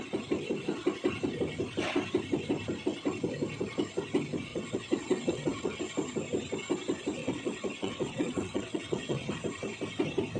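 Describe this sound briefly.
Engine lathe running and cutting, a tool turning the taper of a steel bevel pinion blank held in a four-jaw chuck: a steady mechanical drone with a fast, even pulsing and three sharp ticks.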